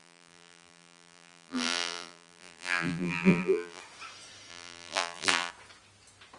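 Wordless vocal reactions: a sharp breathy exhale about a second in, then a low groaning voice, then short breathy bursts of stifled laughter.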